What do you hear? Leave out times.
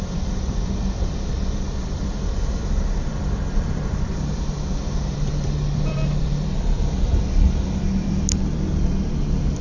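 Steady low rumble of a car driving, heard from inside the cabin: engine and tyre noise on the road, swelling and easing with speed.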